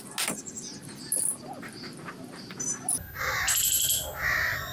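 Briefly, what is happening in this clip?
Hammer striking a fired clay brick to chip and trim it.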